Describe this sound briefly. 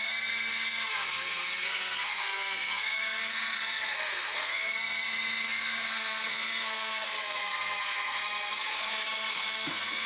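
Small handheld rotary tool with a thin disc running against a brass lighter part. Its motor whine wavers, dipping and recovering in pitch as the disc is pressed to the metal.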